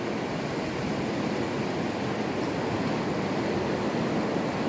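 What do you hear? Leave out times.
Damaging wind gusting past 60 mph, blowing hard and without a break through bare trees: a steady, deep rush that sounds like a constant freight train.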